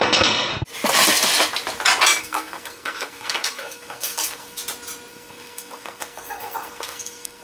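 A cordless impact driver hammers a bolt tight in a burst of about a second. Then comes irregular metallic clanking and rattling from the steel-framed go-kart as it is pushed across a concrete floor.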